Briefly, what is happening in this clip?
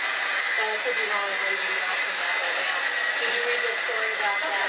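A hair dryer blowing steadily: a loud, even rush of air with a steady high whine through it.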